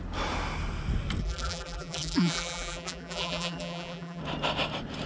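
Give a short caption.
Irregular knocks, clicks and rattles of rigging and masthead hardware as a person is hoisted up a sailboat mast and takes hold of the fittings at the top, over a low steady rumble.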